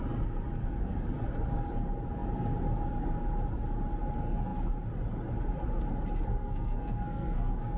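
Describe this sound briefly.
Steady low rumble of road and engine noise inside a moving car.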